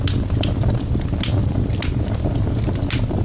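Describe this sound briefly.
Wood fire crackling in a fireplace.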